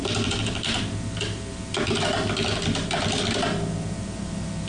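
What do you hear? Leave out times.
Typing on a computer keyboard: short bursts of rapid keystrokes separated by brief pauses.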